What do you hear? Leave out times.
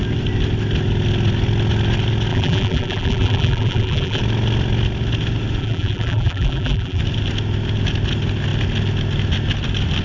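Motorcycle engine running steadily at an even speed during a ride, with no change in pitch.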